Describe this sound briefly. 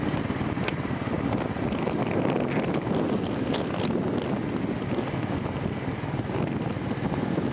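Motorcycle engine running steadily while riding at road speed, heard from the moving bike, with wind rushing over the microphone.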